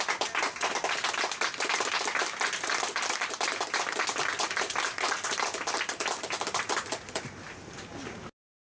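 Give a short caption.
Spectators clapping close by.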